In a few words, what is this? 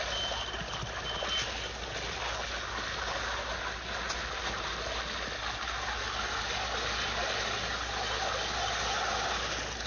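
concrete pump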